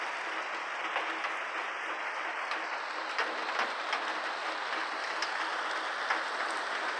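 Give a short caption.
Steady rain falling, an even hiss, with a handful of sharp taps scattered through it.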